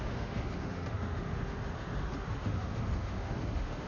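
Heavy tropical rainstorm: a steady downpour with wind rumbling, starting abruptly.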